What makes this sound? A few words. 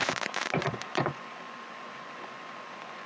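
keyboard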